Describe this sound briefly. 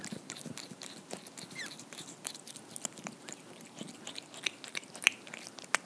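A cat eating soft homemade tuna cake from a small ceramic dish, heard close up: a quick, irregular run of wet chewing clicks and smacks.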